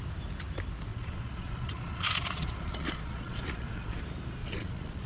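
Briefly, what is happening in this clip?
Close-up eating sounds.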